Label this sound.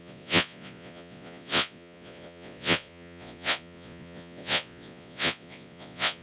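impact driver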